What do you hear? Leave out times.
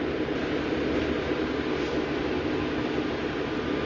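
Cabin noise of a VMZ-5298-20 trolleybus under way: a steady running noise heard from inside the passenger saloon.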